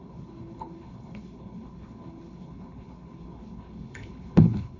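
A large plastic soy sauce bottle set down on a countertop with a heavy thump near the end, followed half a second later by a lighter knock. Before that there are only faint clicks of a spoon at the bowl.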